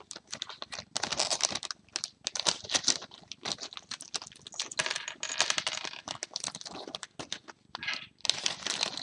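A plastic LEGO polybag crinkling as it is handled and shaken out, with small plastic LEGO pieces clicking as they drop onto a tabletop.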